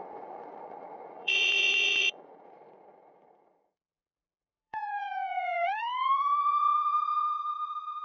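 Skateboard wheels rolling on asphalt fade away, cut by a short, loud horn blast about one and a half seconds in. After a second of silence an emergency siren starts: one wail that dips, sweeps up, holds and fades out.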